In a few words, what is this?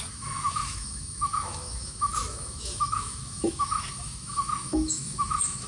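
bird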